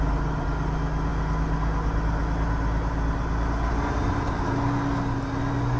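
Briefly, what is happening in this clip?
Detroit diesel engine of a Freightliner semi running under way, heard from inside the cab.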